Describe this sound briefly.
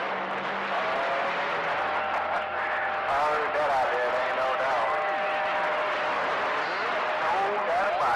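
CB radio receiver audio.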